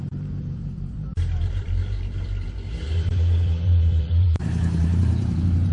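Car engine running as a car pulls away, getting louder in a step about one and a half seconds in and again around the middle, with a short click near the end.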